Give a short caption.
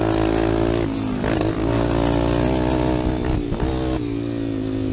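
Yamaha Warrior 350 ATV's single-cylinder four-stroke engine, heard from the rider's seat, pulling under load with the revs climbing and falling again and again as the rider works the throttle.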